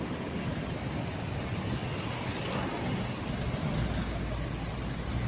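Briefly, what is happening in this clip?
Busy road traffic passing close by: cars, vans, trucks and motorcycles going past one after another, the engine and tyre noise swelling and fading with each vehicle.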